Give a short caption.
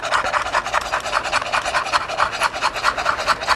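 Chef's knife rapidly cutting lime peel into julienne on a wooden cutting board.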